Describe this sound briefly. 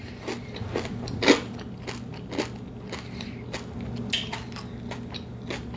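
Close-miked biting and chewing of a ham and cheese sub sandwich, with many irregular crunches and wet mouth clicks over a steady low hum.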